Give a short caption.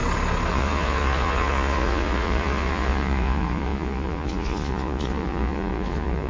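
City street traffic noise: steady rumble of passing cars and a large transit vehicle, easing slightly.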